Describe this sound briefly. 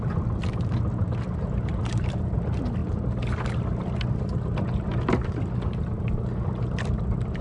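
A bangka fishing boat's engine running steadily at sea.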